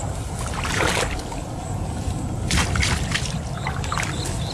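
Bare feet squelching a few wet steps through mud and waterlogged grass, over a steady low wind rumble on the microphone.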